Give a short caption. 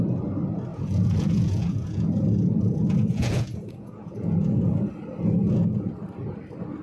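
Rumble of a moving road vehicle with wind noise from riding with the window open, swelling and dipping unevenly.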